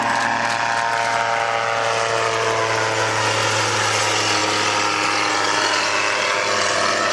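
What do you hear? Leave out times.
Xenon gyroplane flying past low, its engine and pusher propeller droning steadily.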